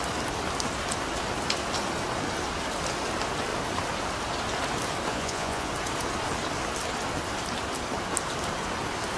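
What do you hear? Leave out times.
Steady rain with scattered sharp drop ticks.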